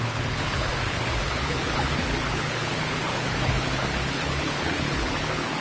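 Small waterfall cascading down rocks into a pool, a steady even rush of water.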